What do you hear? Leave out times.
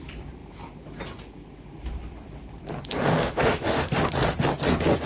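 A loaf is set down on a wooden cutting board with a light knock.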